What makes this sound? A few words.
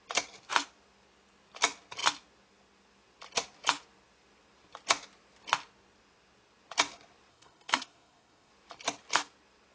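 toy mechanism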